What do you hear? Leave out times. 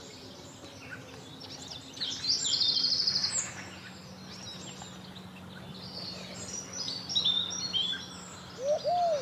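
Birdsong chorus.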